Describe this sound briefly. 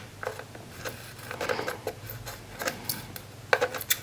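Light, irregular metallic clicks and scrapes from tweezers and a soldering iron tip working the pins of a surface-mount IC on a circuit board.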